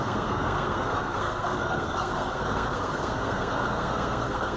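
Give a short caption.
Inside a Volkswagen 17-230 OD city bus under way: the diesel engine and running gear make a steady drone and rumble.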